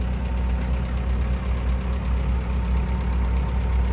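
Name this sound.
forklift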